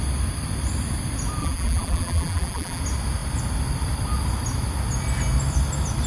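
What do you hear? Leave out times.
Road traffic: a steady low rumble.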